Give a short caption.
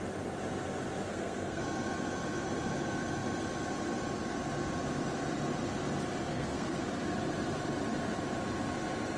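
Hot-snack vending machine running as it heats an order of fried rice.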